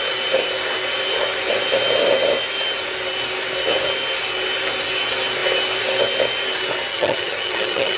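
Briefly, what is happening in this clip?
Electric kitchen mixer running on low speed, mixing ingredients.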